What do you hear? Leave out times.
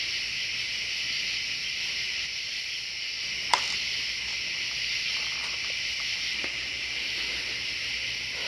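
Steady night chorus of crickets, an unbroken high-pitched hum.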